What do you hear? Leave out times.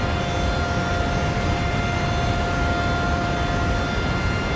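Car wash air dryer blowers running: a loud, steady rush of air with a steady whine from the fans on top.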